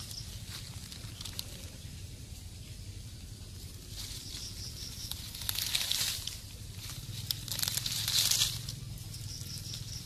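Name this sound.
leaves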